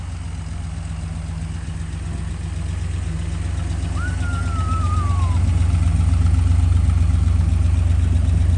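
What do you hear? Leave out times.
Chevrolet Corvette's 383 stroker small-block V8 idling steadily with no revving.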